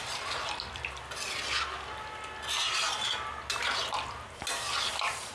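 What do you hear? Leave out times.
Spatula stirring and scraping cauliflower and potato curry in a kadhai, with irregular clinks and knocks of the spatula against the pan.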